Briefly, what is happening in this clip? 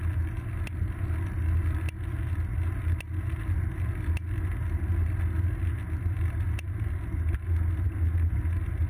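Steady low rumble of road vibration and wind picked up by a seat-post-mounted GoPro Hero 2 on a moving bicycle, with scattered small clicks and knocks from bumps in the pavement.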